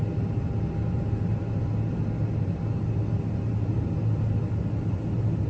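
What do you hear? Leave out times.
Cabin noise of a Boeing 777-300 in its climb after takeoff, heard inside the cabin from a forward window seat: a steady, deep roar of engines and rushing air, with a faint, even whine running through it.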